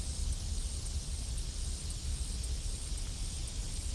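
Rural outdoor ambience: wind rumbling on the microphone under a steady high hiss, with no train or other distinct event.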